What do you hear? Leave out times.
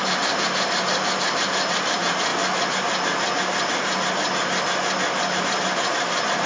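Laser cutter/engraver running: a steady whirring hum of its fans and motors, with a fast, even pulsing as the laser head sweeps back and forth over the plastic sheet.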